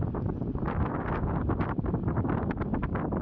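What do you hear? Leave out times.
Wind buffeting the microphone: a loud, gusty rumble that surges and eases continuously.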